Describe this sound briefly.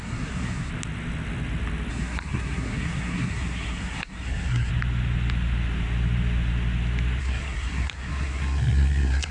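Heavy lorry diesel engines running in slow traffic on a wet street.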